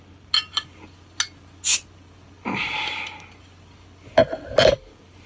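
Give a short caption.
A metal bottle opener working the crown cap off a glass soda bottle.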